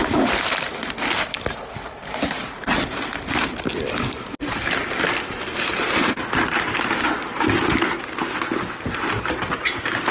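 Tan packing wrap crinkling and rustling as a cardboard shipping box is torn open by hand, with irregular crackles and small knocks of the cardboard.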